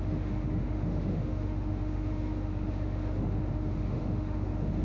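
A small boat's engine running steadily under way, a constant even drone with a steady pitch.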